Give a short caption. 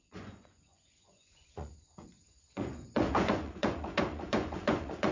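Hammer driving nails.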